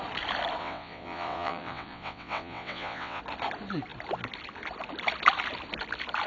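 Water lapping and trickling, with scattered small clicks and knocks.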